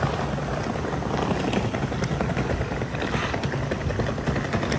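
A steady low hum over a background of even noise.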